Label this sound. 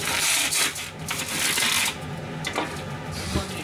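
water tap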